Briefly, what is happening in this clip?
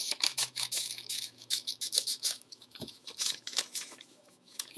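Stiff white paper being handled and cut apart.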